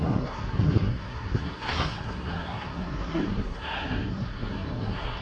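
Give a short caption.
Wind rushing over the microphone of a bicycle-mounted camera during a ride on a paved trail.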